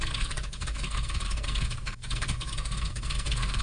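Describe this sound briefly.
Fast typing on a computer keyboard.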